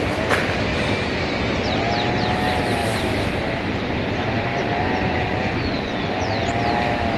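Outdoor mountainside ambience: birds giving short high falling chirps, and a distant animal's drawn-out call that rises and falls, repeated about every two seconds. A single faint step or click sounds near the start.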